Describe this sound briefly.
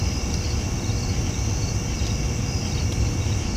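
Chorus of night-singing insects: a steady high trill with a regular chirping pulse over it, above a low steady rumble.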